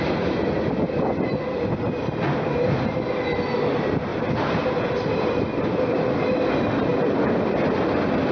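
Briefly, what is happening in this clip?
Freight cars rolling past on the adjacent track: a steady rumble of steel wheels on rail with intermittent clicks over the rail joints and a steady whining tone.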